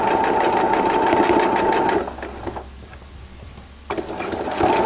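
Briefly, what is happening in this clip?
Electric domestic sewing machine stitching a quilt sandwich in two runs.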